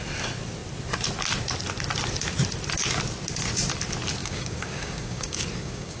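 Scattered light clicks and taps of small plastic toys being handled: a pony figure knocking against a plastic toy carriage, with one sharper click about two and a half seconds in.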